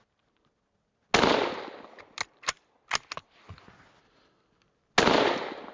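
Two shots from a Savage bolt-action rifle chambered in .222 Remington, about four seconds apart, each report dying away over about a second. Between them come a few short metallic clicks as the bolt is cycled to chamber the next round.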